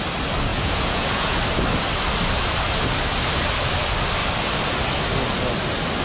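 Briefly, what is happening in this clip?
Uchan-Su waterfall in flood, swollen by two days of rain: a loud, steady rush of falling water.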